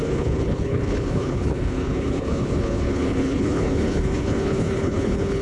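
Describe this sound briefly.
Yamaha Ténéré 700's 689 cc parallel-twin engine running under way. Its pitch holds steady for long stretches.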